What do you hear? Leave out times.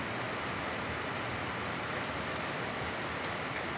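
Rain falling steadily, an even hiss of drops that does not change in strength.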